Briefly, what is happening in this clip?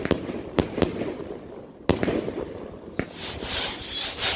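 A 100-shot firework cake firing: a rapid, uneven string of sharp shots and aerial bursts.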